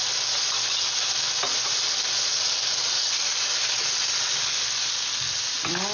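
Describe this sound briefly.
Butter frying in a hot pan with a tablespoon of minced garlic just added.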